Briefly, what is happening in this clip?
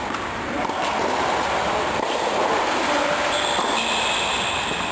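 Tennis rally.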